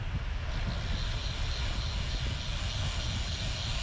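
Wind rushing over the microphone of a moving bicycle camera, a steady low rumble. A high, even hiss joins about a second in.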